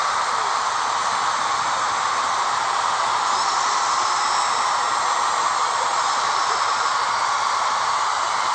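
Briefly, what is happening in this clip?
Arena concert crowd screaming and cheering as a steady wall of noise.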